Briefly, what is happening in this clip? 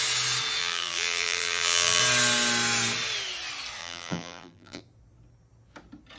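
DeWalt cordless angle grinder grinding the steel edge of a lawn mower blade, its motor whine dipping in pitch a few times as it is pressed into the blade and recovering.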